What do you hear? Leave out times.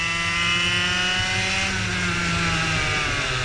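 Racing kart engine heard from on board at full race pace. Its pitch climbs as the kart accelerates and drops as it slows for corners, several times over.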